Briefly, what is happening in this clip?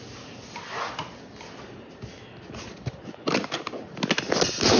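Handling noise on a tabletop: faint soft rustling.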